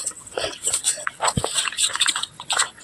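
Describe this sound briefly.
A toddler chewing small fried fish close to the microphone: faint, irregular mouth clicks and wet smacks.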